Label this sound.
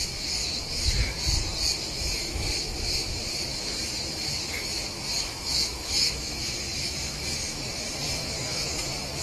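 insect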